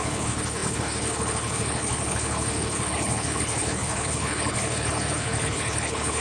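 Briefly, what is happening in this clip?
Heavy machinery running steadily: the engine and hydraulic pump of the car-baling setup.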